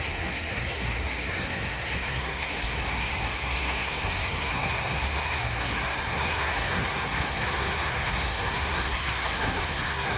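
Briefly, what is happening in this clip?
Pond fountain jets spraying up and splashing back onto the water, a steady hiss of falling spray, with a low rumble underneath.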